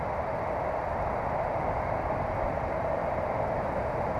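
Steady rushing of flowing creek water, an even wash of noise with no breaks or separate sounds.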